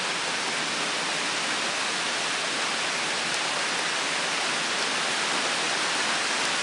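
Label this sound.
rain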